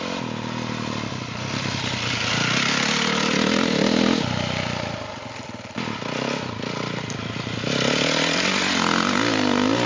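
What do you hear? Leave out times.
2010 Honda CRF450 dirt bike's single-cylinder four-stroke engine being ridden hard, revving up and easing off again and again.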